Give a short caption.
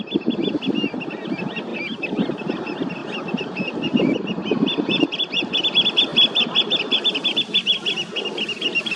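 A flock of birds calling without a break, a dense, fast chatter of high notes. Low splashing and water noise sit underneath.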